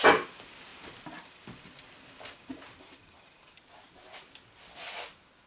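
Hands handling small objects on a wooden craft table: a sharp knock just after the start, scattered light clicks and rustles, and a short scraping rustle about five seconds in.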